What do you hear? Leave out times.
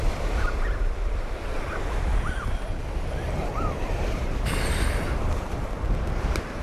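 Wind buffeting the microphone over surf washing against jetty rocks, a steady loud rumble and hiss.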